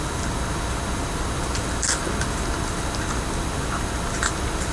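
A raccoon eating pizza: scattered small clicks and ticks over a steady hiss, with one sharper click about two seconds in and another about four and a half seconds in.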